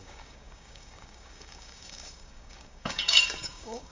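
A sharp metallic clink and clatter with a brief ringing tail, about three seconds in and lasting about half a second: the metal tail section of a spent rocket being knocked as it is handled.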